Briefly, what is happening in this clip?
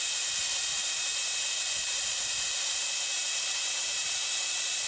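Corded electric drill running steadily, its bit boring into the top of a 55-gallon plastic barrel. The motor's pitch dips briefly a few times as the bit bites.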